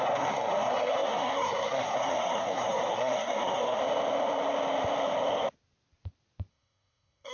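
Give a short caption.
TER regional train passing through a station at speed: a steady rushing noise of wheels on rails.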